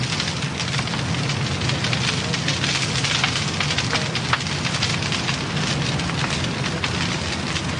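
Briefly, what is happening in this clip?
Large fire of timber props and old tyres crackling and burning, with a low steady rumble underneath: the fire lit under the base of a chimney stack to burn away the wooden props that hold it up so it will fall.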